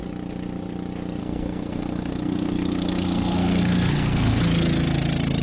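Single-cylinder dompeng diesel engines of klotok river boats running at speed. One boat passes close by with a rush of spray and wake; the sound swells to its loudest about three and a half to four and a half seconds in, and its note drops as it goes by.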